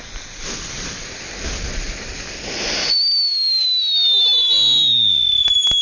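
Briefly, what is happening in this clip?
Small youth-grade firework fountains spraying sparks with a steady hiss.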